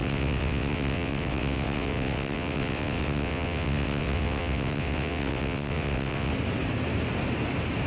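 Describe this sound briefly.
Rain falling as a steady hiss over a low, even rumble.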